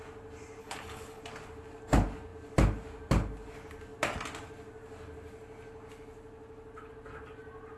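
A plastic laundry basket being handled and knocked: three loud thumps about half a second apart, then a softer fourth one, over a steady hum.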